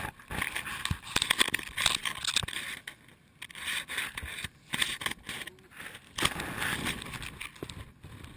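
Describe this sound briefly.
A camera in its housing on a lampara net: a muffled low rumble underwater.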